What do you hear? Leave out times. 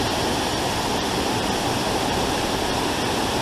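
Waterfall rushing: a loud, steady roar of falling water.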